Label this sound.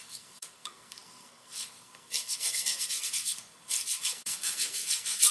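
pipe cleaner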